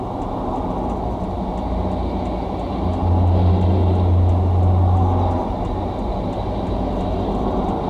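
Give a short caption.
Steady freeway traffic passing, a low rumble of tyres and engines.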